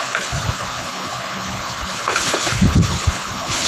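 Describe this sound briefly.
Metal food cans clinking and knocking against each other as they are moved around in a cardboard box.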